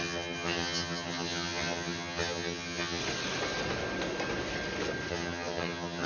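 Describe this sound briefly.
Freight train tank cars and covered hoppers rolling past, their wheels clicking over the rail joints in a steady rhythm. A thin, steady, high-pitched squeal runs underneath.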